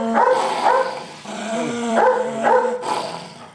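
A small dog vocalizing in a string of about seven short, drawn-out calls that slide up and down in pitch, somewhere between whining and barking.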